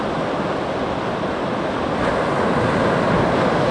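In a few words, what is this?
ocean waves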